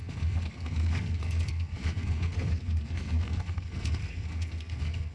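Vehicle engine running at low speed with a steady low drone, heard from inside the cab, with scattered clicks and rattles over a rough road.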